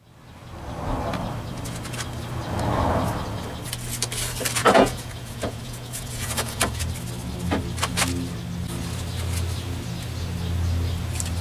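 Wood lathe running with a steady low hum as the wooden blank spins, with light scattered clicks and one sharp knock about four and a half seconds in.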